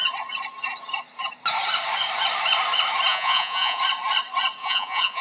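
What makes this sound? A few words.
bird flock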